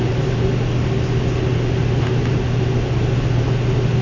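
Steady low electrical hum with a faint higher tone over it, the background noise of the recording, with a few faint clicks.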